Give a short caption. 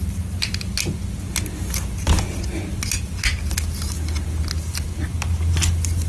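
Plastic LEGO bricks clicking and snapping together as a small model is built by hand: irregular sharp clicks and light clatter, with a steady low hum underneath.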